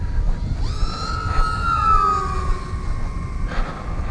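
Electric motor and propeller of an RC foam delta wing whining; the pitch jumps up about a second in, then slides slowly down. Wind rumbles on the microphone underneath.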